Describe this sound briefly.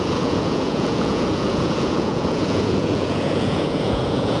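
Waterfall pouring over rock: a steady, unbroken rush of falling water.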